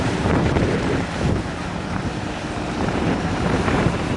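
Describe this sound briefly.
Diesel engines of a ride-on tandem roller and a mini excavator running steadily, with heavy wind buffeting the microphone.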